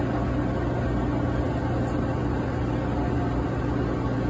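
Harvest Right medium freeze dryer running at the start of its chamber cool-down, a steady low machine hum with an even whirring hiss.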